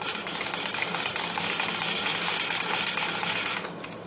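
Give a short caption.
Hand-cranked valve lapping tool turning an 11 HP Briggs & Stratton engine valve against its seat with lapping compound, a steady gritty grinding with a fast rhythmic rasp.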